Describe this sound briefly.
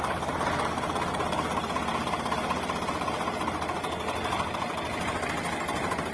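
Wired-remote toy excavator's small electric motors and plastic gearboxes buzzing and rattling steadily as the arm digs and swings.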